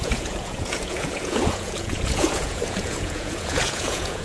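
Small sea waves washing against a concrete seawall and over rocks, with wind rumbling on the microphone.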